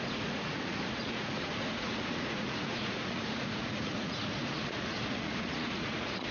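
Steady outdoor background noise: an even hiss with a faint low hum in the first half.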